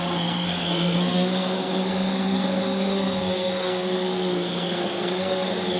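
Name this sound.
vacuum cleaner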